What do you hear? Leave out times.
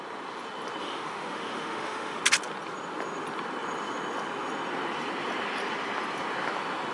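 Steady traffic noise that slowly grows louder.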